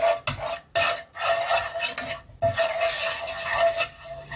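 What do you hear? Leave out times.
Wooden spoon stirring and scraping a thick, sticky red-pepper sauce around a nonstick frying pan, in runs of strokes broken by brief pauses.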